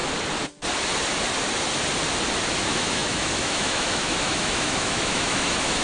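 Steady, loud rush of whitewater from the Linville River's rapids and falls running high. It drops out briefly just under a second in, then comes back louder and settles.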